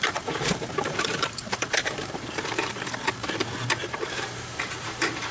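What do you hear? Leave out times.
Irregular light clicks and knocks from hands handling a plastic KitchenAid toaster body, its power cord and a screwdriver on a tabletop.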